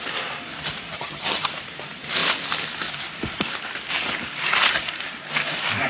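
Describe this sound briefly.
Footsteps crunching irregularly through dry leaf litter and twigs on a forest trail.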